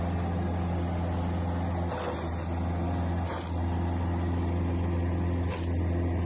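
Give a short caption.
Coconut-husk defibering machine running steadily: a motor spinning a bladed rotor and blower that break waste husk into coir fibre, giving one constant hum with a few faint ticks.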